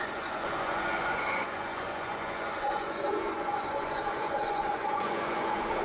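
Milling machine end mill cutting a small metal tool-holder blank clamped in a vise: a steady grinding cutting noise with a whine running through it.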